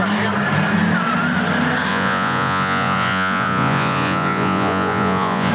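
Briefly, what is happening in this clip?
A pack of banger-racing cars running hard around a tarmac oval, their engines revving up and down over one another with tyres skidding.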